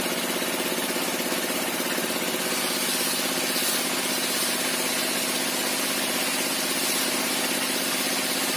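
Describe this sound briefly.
A homemade circular table saw running steadily, its blade ripping wooden boards that are fed through it by hand.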